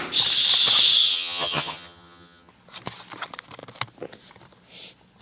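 A person shushing: one drawn-out "shhh" of about a second and a half, followed by faint clicks and rustles.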